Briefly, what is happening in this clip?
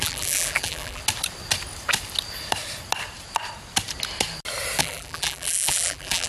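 Wooden pestle pounding in a wooden mortar.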